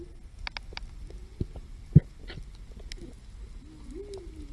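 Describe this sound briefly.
Underwater sound picked up by a spearfisher's camera.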